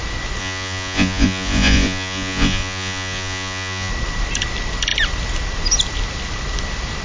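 Sparrows feeding on seed on a wooden deck close by: a few faint pecks and taps, then a few brief, high, thin bird chirps a few seconds later.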